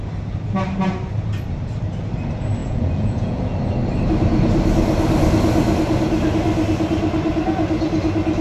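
A small motor starts about halfway through and runs with a steady hum and a fast, even pulse, with a hiss rising alongside it as it starts. Before that there is only a low background rumble.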